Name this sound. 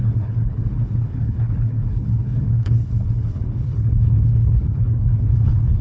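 car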